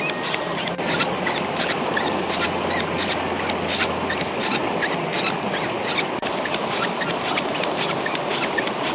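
Hand pump of a Purisoo⁺ portable water-filter bottle being worked stroke after stroke, giving repeated short squeaks as it draws river water up through its filters. The steady rush of the river runs underneath.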